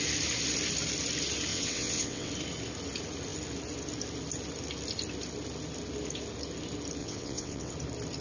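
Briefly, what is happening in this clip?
Battered eggplant deep-frying in a wok of hot oil.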